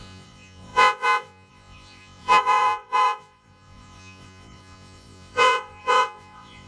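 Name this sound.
car horn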